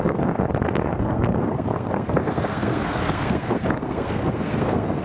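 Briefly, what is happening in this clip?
GAZ-31012 Volga's V8 engine running loudly with the bonnet open, on its first run after many years laid up, with wind buffeting the microphone.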